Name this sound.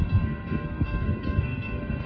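crossing bell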